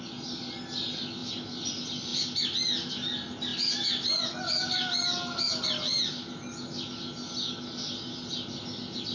Soundscapes > Urban
Pajaros al amanecer en Asuncion - Paraguay
Ambient sound. Birds singing at sunrise in an undetermined place. A variety of birds can be heard. On the background there is some electrical sound.